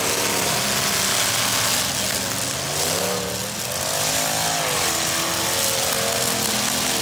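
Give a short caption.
Several eight-cylinder demolition derby cars running hard, their engines revving up and down in pitch, as they spin their wheels through mud.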